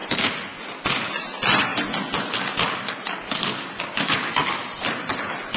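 Basketballs bouncing and players' feet on a hardwood gym floor: irregular thumps and taps, several a second, echoing in the hall.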